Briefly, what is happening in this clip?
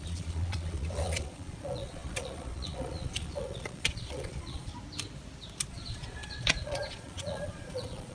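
Small pruning shears snipping the leaves and twigs of a red-bud banyan bonsai, giving sharp clicks at irregular intervals, a dozen or more in all.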